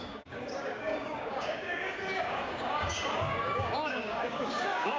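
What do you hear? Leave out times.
Live basketball game sound in an echoing gym: spectators' and players' voices mix with a ball dribbling on the hardwood.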